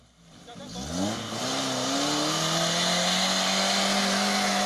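Suzuki Jimny off-roader's engine revving up about a second in and then held at high revs as it pushes through deep mud, with a rush of noise from the churning tyres and mud.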